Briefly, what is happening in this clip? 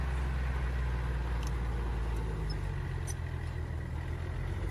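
Heavy diesel earthmoving machinery running.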